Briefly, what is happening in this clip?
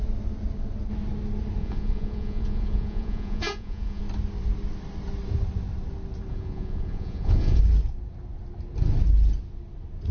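Steady engine drone and road rumble of a Scania coach travelling on the highway.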